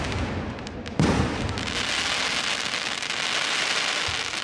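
Fireworks display: a loud bang right at the start and another a little over a second in, followed by a dense, continuous crackling of bursting shells and firecrackers.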